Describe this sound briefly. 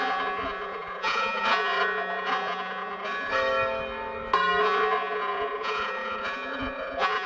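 A four-bell church ring in F, all four bells ringing together in a plenum, or solemn full peal. The strikes overlap irregularly and build a continuous clangour of ringing bronze tones.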